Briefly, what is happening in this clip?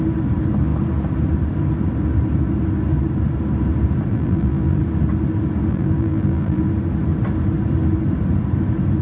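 Steady cabin noise inside a Boeing 787-9 airliner: an even low rumble with a faint steady whine above it, unchanging throughout.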